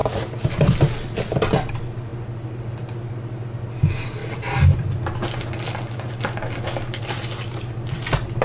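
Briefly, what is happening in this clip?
An Elite Extra Edition baseball card box being opened and its foil packs handled: scattered clicks, rustles and crinkles of cardboard and foil wrappers over a steady low hum.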